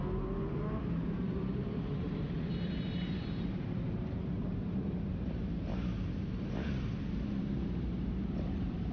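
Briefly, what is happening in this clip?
Big sport motorcycles running, a steady heavy rumble.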